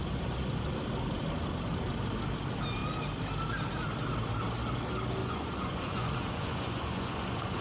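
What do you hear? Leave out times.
Steady low rumble of street traffic.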